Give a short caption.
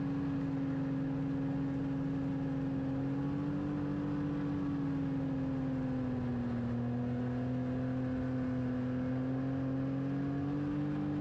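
Snowmobile engine running steadily at trail speed.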